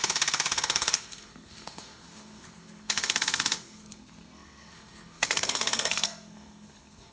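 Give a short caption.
Airsoft guns firing on full auto.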